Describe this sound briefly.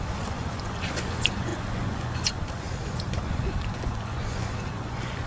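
Steady low background rumble.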